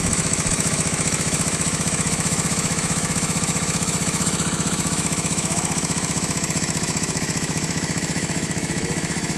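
A small engine running steadily with a rapid, even beat.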